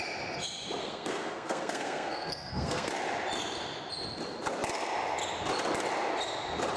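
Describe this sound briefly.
A squash rally: the ball smacking off racket strings and the court walls again and again, with rubber-soled court shoes squeaking on the wooden floor.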